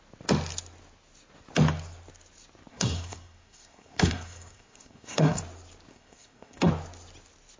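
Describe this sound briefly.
Hand-forged Burunduk axe chopping into the trunk of a dry standing tree.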